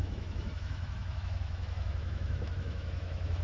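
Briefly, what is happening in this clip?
Can-Am Defender side-by-side's Rotax V-twin engine idling steadily, with the machine standing still.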